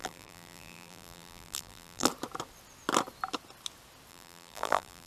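A few short clicks and rustles from handling a plastic spool of stiff chod filament, with the sharpest click about two seconds in.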